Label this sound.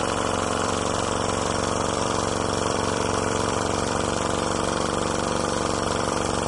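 steam engine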